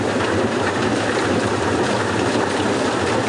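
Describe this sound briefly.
Coal moving on a mine conveyor belt: a steady, even clatter of rock riding on the belt.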